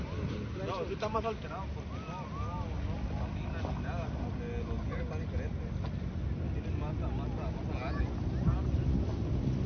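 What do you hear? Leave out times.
Off-road pickup engines running and revving as a pickup truck fords a shallow river, with water sloshing.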